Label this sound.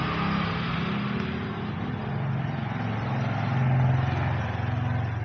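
vehicle engine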